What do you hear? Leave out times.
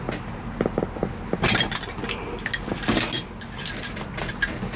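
Truck gear shift knob being worked loose and turned off its shift lever by hand. Scattered light clicks and two sharper knocks.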